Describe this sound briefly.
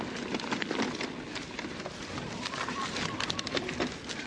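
Lapierre eZesty AM 9.2 e-mountain bike rolling down a loose dirt and gravel trail: a steady crunching rush from the tyres, with many small clicks and rattles from the bike over the rough ground.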